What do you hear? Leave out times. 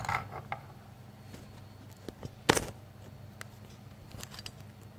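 Ice-cream-stick model bullock cart handled and rolled across a tabletop: light wooden clattering and scraping in irregular bursts.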